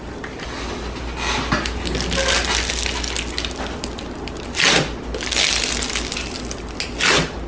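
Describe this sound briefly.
Hands squishing and kneading thick foam-bead slime. It makes sticky crackling and a string of sharp pops as air pockets burst.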